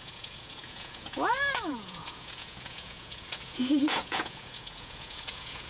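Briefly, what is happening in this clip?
Meat sizzling and spitting on a hot grill plate: a steady hiss full of fine crackles. A couple of sharp metal clicks come as an aluminium mess tin of cooked rice is opened.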